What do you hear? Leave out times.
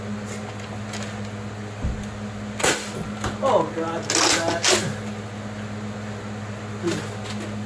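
Sporadic sharp clicks and knocks from Nerf blasters firing and foam darts striking objects.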